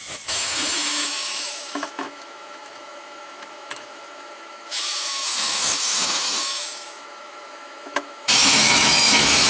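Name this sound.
angle grinder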